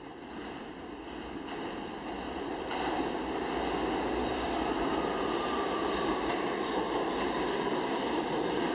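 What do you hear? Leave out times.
New York City Subway R62A train rolling into an underground station.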